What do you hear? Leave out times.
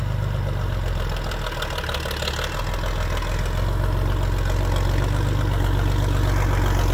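John Deere tractor engine pulling a row cultivator through corn.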